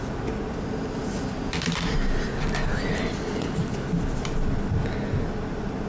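A few light clicks and taps of brush pens being picked up and handled on a wooden desk. The loudest comes about one and a half seconds in, with softer ones following.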